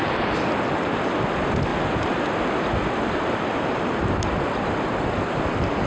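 Steady hiss of ocean surf and wind on a beach.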